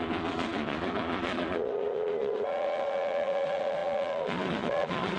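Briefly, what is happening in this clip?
NZR Ww class 4-6-4T steam locomotive working a train, its exhaust beating in a quick, even rhythm.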